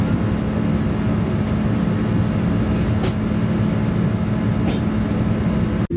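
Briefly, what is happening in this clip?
Boeing 787-8 cabin noise while taxiing: a steady rumble with a constant low hum from the engines and air systems, and a few faint clicks.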